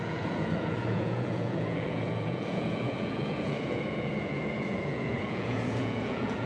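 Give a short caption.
Electric motor and propeller of a large lightweight RC Fokker Dr.1 triplane model running in flight.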